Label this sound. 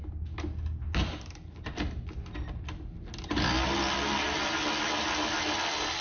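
power ratchet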